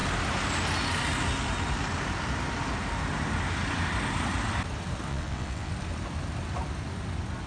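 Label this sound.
traffic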